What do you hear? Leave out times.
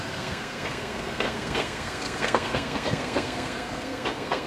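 Omi Railway 820 series two-car electric train passing, its wheels clicking over rail joints above a steady running rumble.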